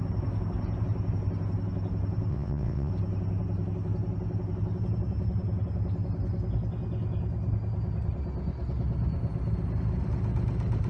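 Tricity Bendix WDR1040W washing machine running a load of bricks and jeans: its motor hums steadily while the drum turns with a dense, continuous rattle.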